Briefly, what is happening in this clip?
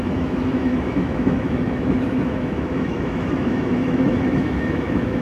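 SBB passenger train, a string of coaches hauled by an Re 460 electric locomotive, passing by on the station tracks: a steady rumble of wheels on rail with a steady low hum over it.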